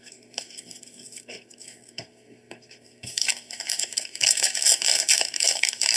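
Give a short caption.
Wrapping of a sealed trading-card box being torn open and crinkled.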